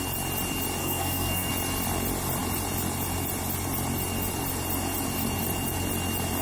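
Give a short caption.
AgustaWestland helicopter running on the ground with its main rotor turning: a steady, loud rotor and engine drone with a constant high turbine whine.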